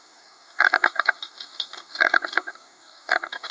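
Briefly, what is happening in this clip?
Computer mouse scroll wheel clicking in quick runs of ticks, about ten short runs with brief pauses between, as a web page is scrolled.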